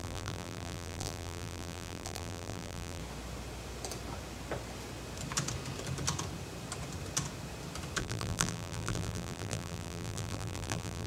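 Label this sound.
keyboard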